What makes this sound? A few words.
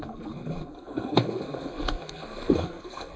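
fish splashing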